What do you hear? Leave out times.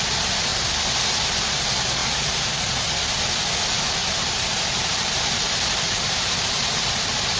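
Steady rushing roar of fast white-water river rapids.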